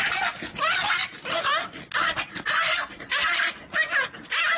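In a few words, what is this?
puppy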